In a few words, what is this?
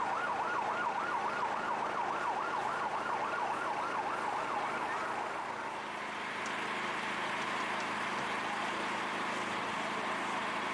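siren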